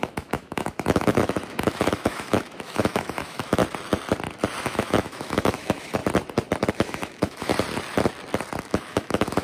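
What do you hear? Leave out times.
Aerial fireworks going off in a rapid, continuous barrage of bangs.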